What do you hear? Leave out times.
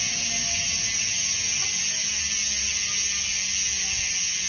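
Race Face Vault rear hub freewheeling as the wheel spins, its 120-engagement-point XD freehub giving a steady, fast, high-pitched buzz of pawl clicks.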